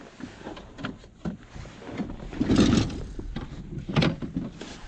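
Uneven knocks, thumps and rustling on a kayak as a freshly caught bass is handled, with two louder clunks, one near the middle and one later.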